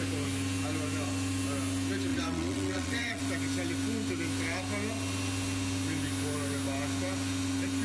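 COSMEC FOX 22 S CNC machining centre running with a steady, even hum.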